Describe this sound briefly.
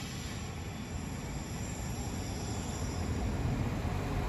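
Irish Rail InterCity diesel multiple unit pulling into the platform.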